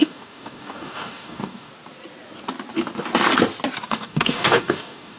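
Cardboard box and its paper inserts being handled as the box is opened: a few short rustling, scraping bursts after a quiet first couple of seconds, the loudest about three and a half seconds in.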